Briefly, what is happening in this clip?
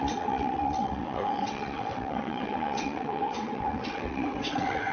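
Interior of a Rinkai Line electric commuter train running: a steady whine over the rumble of the running gear, with sharp wheel clicks every so often.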